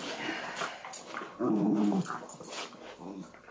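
Dogs growling in play, loudest about one and a half seconds in.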